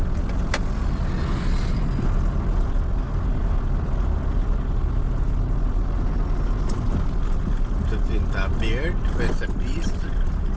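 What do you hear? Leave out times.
Mercedes-Benz Sprinter van's diesel engine and road noise while driving, heard from inside the cab, the engine note shifting up and down now and then with speed and gear changes.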